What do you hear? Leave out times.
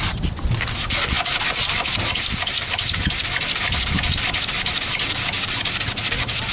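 Sanding block scrubbed rapidly back and forth across a cloudy plastic headlight lens, dry-sanding off the UV-damaged, yellowed outer layer. There are a few short breaks in the strokes.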